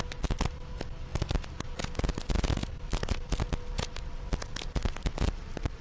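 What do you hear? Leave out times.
Heavy rain hitting a vehicle's windscreen and roof, a dense, irregular crackle of impacts over a faint steady hum.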